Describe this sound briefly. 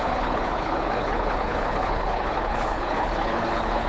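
Diesel engines of vintage buses and coaches running and manoeuvring at low speed. Over them come short hisses of air brakes letting off air.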